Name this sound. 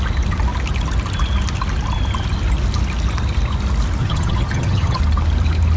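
creek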